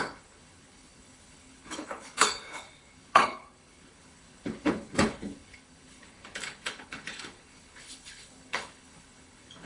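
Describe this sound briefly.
Metal clinks and knocks of a portafilter and a steel milk jug being handled and locked into a Breville espresso machine.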